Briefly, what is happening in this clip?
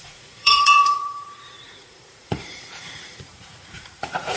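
Kitchen handling around a glass blender jar.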